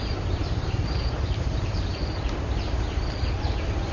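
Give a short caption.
Forest ambience.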